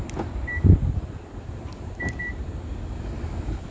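The remote key of a 2015 Hyundai Santa Fe is pressed twice. First comes a click, a single short beep from the car and a loud clunk from the door locks. About a second later there is another click and then two short beeps.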